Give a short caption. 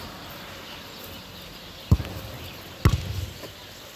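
Sharp thuds of a football being kicked.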